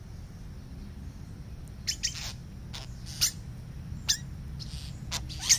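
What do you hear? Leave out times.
European starlings giving short chirps and squawks, scattered through.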